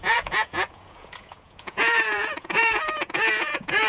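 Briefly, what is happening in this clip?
Mallard duck call blown close by: a short run of quacks.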